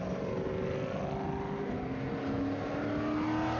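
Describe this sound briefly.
Car engine accelerating, its pitch rising steadily under the engine noise.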